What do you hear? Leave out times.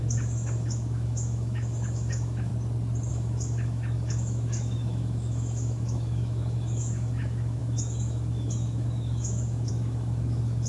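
Small birds chirping, with short, high notes in quick little groups throughout, over a steady low hum.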